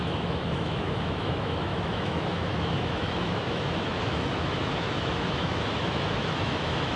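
Steady background noise of a poultry house full of young pullet chicks: ventilation fans running with a dense wash of chicks peeping.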